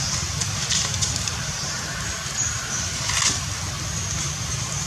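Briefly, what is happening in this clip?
Outdoor ambience: a steady low rumble under high, rapid chirping calls in short runs.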